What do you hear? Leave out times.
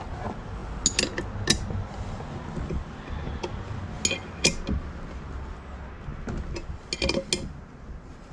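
Sharp, ringing metal clinks of a steel combination spanner against the centre bolt and blade of a Makita cordless lawn mower as the blade is fitted back and the bolt tightened. The clinks come singly and in small bunches at irregular intervals, over a steady low rumble.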